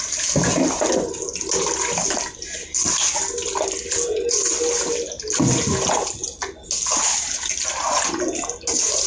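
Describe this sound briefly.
A bare hand squishing chicken pieces through a thick, wet yogurt-and-spice marinade in a metal bowl: irregular wet squelching and sloshing.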